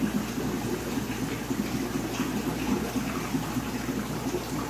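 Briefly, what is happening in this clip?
Steady running, splashing water of an aquarium's circulation, with a low steady hum underneath.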